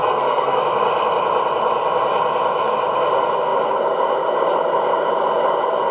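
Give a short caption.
Onboard DCC sound decoder of a Lenz O gauge DB V100 (BR 212) model diesel locomotive playing its diesel engine sound through the model's small speaker, running steadily while the loco creeps along at very slow speed.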